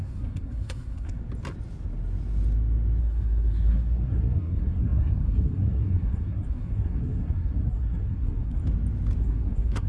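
Car cabin noise while driving: a steady low engine and road rumble that grows louder about two seconds in, with a few light clicks and rattles.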